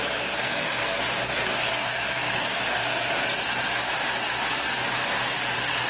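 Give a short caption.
Shower head spraying a steady stream of water onto a tiled shower floor and into a plastic bucket.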